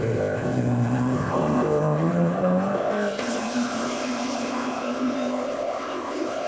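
Nissan GT-R's twin-turbo V6 making a pull on a chassis dyno, its pitch climbing slowly and steadily as the revs rise under load.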